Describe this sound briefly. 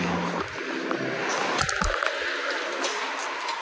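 A faint, indistinct person's voice.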